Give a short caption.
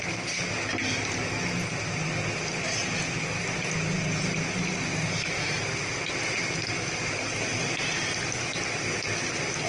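Potato rings frying in hot ghee in a pan: a steady sizzle with scattered sharp crackles and clicks.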